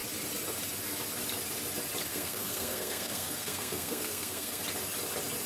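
Water running steadily from a tap into a filling bathtub.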